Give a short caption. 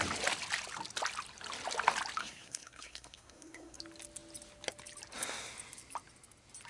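Water sloshing and trickling in irregular bursts in a partly flooded boat, with small clicks and splashes.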